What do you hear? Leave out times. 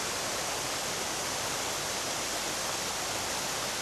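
A seasonal stream rushing over rocks: a steady, unbroken rush of flowing water.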